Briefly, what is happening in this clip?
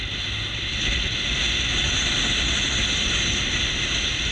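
Motorcycle riding along a road.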